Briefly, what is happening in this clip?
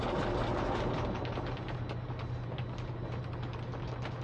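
Sailing yacht under way under headsail: wind and water rushing along the hull over a steady low hum, with scattered light ticks and creaks from the boat.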